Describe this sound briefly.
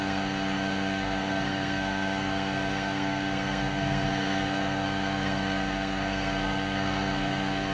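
Paramotor engine and propeller running at a steady throttle in flight, an even droning hum, with wind rumbling on the microphone.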